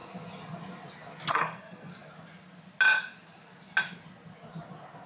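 Metal kitchen utensils clinking against pots and pans: three sharp, ringing clinks about a second apart, the middle one loudest, over a steady low hum.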